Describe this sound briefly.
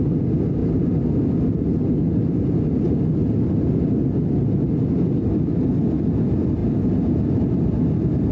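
Steady, loud cabin noise of an Embraer E175 in its climb after takeoff: the rumble of its two GE CF34 turbofans and the rush of air past the fuselage, heard from a window seat.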